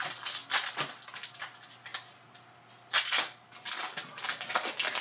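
Foil wrapper of a Clearly Donruss basketball card pack crinkling and crackling as it is opened by hand, in irregular bursts, loudest about three seconds in.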